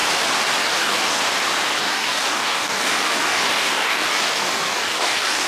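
Sea surf breaking and washing over shallow water at the shoreline: a steady rushing hiss.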